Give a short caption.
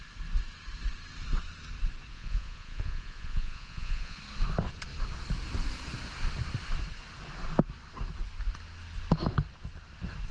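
Dual-sport motorcycle riding, its engine a steady low rumble under wind and water noise, with water and slush splashing.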